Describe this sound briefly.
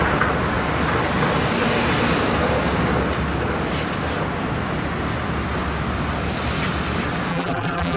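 Gut ship's diesel engine running at low speed as the vessel manoeuvres in to berth, a steady low hum under a broad rushing background that swells and eases slowly.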